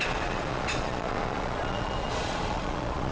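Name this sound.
metal rings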